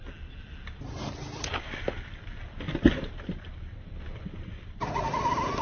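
Hard-bodied scale RC crawler truck tumbling on a dry clay slope: a few light knocks and scrapes, the loudest about two and a half seconds in. Near the end a wavering high whine starts.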